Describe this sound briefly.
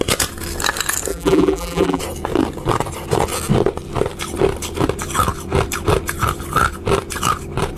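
Thin sheet of clear ice being bitten and crunched in the mouth: a dense, continuous run of sharp cracks and crackles.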